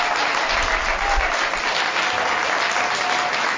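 Crowd applause, dense steady clapping with a few long cheers over it.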